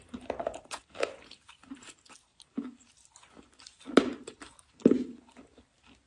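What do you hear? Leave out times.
Close-miked biting and chewing of a hard, crumbly pink slab.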